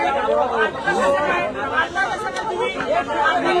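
Speech: a man talking, with other voices chattering around him.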